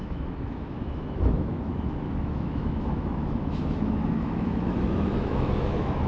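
Downtown street traffic: a steady din of traffic, with a vehicle's engine hum growing louder as it passes close by in the second half. A sharp thump about a second in.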